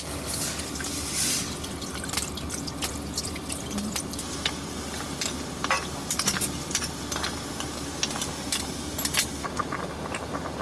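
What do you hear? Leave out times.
Water bubbling in a pot at the boil.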